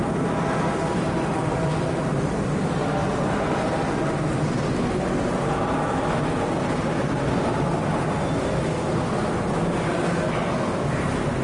Largo dos Jerónimos, Lisboa, Portugal - Mosteiro dos Jerónimos
Sound of tourists in upper cloister of St Jerome's Monastery in Lisbon. Recorded with a handheld Tascam Dr-05